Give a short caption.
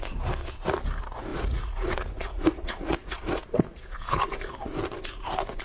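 Frosty, powdery ice being bitten and chewed close to the microphone: many crisp crunches in quick succession.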